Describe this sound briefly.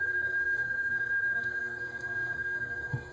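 PSK31 (31-baud phase shift keying) signal from the laptop's digital-mode software sending a CQ call: a single steady, thin, whistle-like tone, with a few faint clicks.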